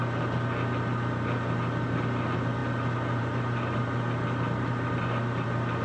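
Metal lathe running steadily at low speed (set to 70 RPM) while a small die cuts a thread on a brass rod. It makes a steady low hum with a thin higher whine over it.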